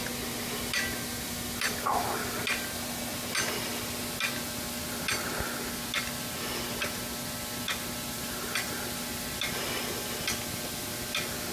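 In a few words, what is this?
clockwork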